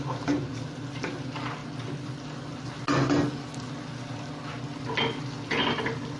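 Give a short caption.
Wooden spatula stirring and turning chicken pieces in a stainless steel saucepan, with scattered sharp knocks of the spatula against the pan.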